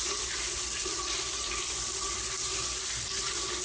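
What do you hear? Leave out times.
Shower running, its spray falling in a steady hiss onto a tiled shower floor.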